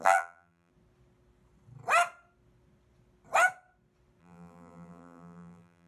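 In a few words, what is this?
cat, dog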